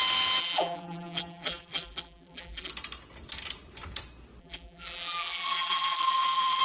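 Pneumatic air ratchet running in two spells, a hiss of air with a steady whine, spinning out the front brake caliper bolts. Between the spells, about half a second in to four and a half seconds in, sharp metallic clicks and clinks as the ratchet and loosened parts are handled.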